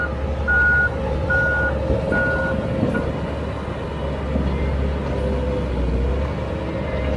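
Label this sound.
bulldozer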